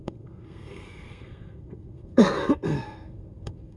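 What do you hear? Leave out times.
A man breathing out audibly several times.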